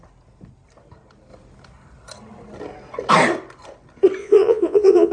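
A single loud cough about three seconds in, then a person's voice making a drawn-out, wavering sound.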